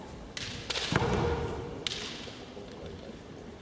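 A quick flurry of sharp cracks and a heavy thud about a second in: bamboo shinai striking in a kendo exchange and a stamping foot on the wooden floor. Another sharp hit about two seconds in trails off in the large hall.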